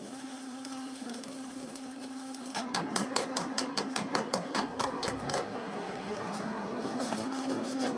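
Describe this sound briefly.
Stick (MMA) welding arc burning a 6013 rod at about 110 amps: a steady sizzling hiss over a low hum.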